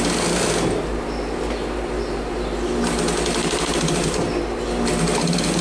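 Industrial straight-stitch sewing machine sewing a trouser hem in three short runs of rapid even stitching: one near the start, a longer one past the middle, and another near the end.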